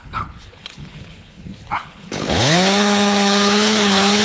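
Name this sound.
chainsaw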